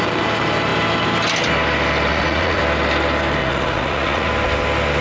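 Flatbed tow truck's engine and winch running steadily as a pickup is pulled up the tilted bed, with a deeper hum setting in about one and a half seconds in and a brief sharp crack just before it.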